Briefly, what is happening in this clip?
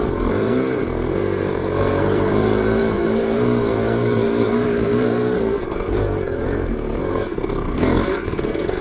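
Dirt bike engine running loud and close, its pitch wavering up and down with the throttle.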